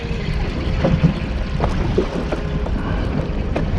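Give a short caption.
Wind and sea noise aboard a small fishing boat.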